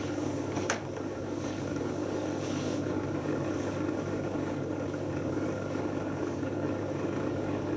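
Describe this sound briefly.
Hotpoint Aquarius+ FDW70 dishwasher starting its cycle: a few clicks.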